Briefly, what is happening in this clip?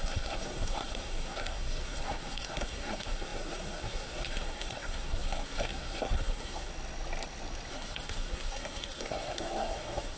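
Underwater sound picked up by a GoPro in its waterproof housing: a muffled wash of moving water with scattered sharp clicks and crackles.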